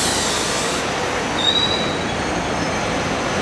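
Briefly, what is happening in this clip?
SEPTA Silverliner IV electric multiple-unit train pulling into the station alongside the platform, the rumble of its wheels growing louder as the cars come level and pass.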